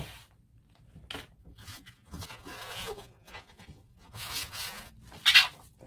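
Hands pressing and rubbing across the smooth top panel of an LED light pad, several short swishes with the loudest near the end, after a soft thump at the start. The panel is being pressed back down onto double-sided tape.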